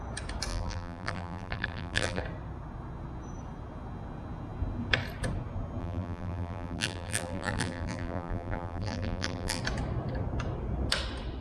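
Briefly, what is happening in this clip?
Metal hand-tool clicks and ticks from a wrench working the bolts of a tailwheel bracket, coming in uneven clusters, over a low steady rumble.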